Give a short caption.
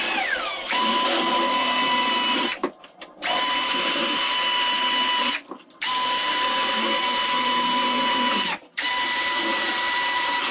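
Black+Decker cordless drill drilling into the plastic third brake light housing in several runs: its whine first falls in pitch as the bit bites.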